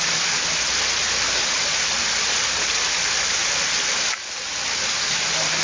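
Water from a small artificial rock waterfall fountain cascading over stone ledges into its pool: a steady rushing splash. About four seconds in there is a brief click and a short drop in level, and then the rush resumes.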